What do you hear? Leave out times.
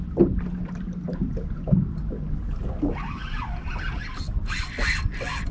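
Low rumble of wind and water around a small fishing boat.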